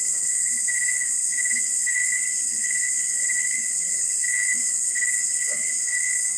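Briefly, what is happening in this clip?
Night insects such as crickets calling steadily: a continuous high chorus with an unbroken, slightly pulsing trill beneath it.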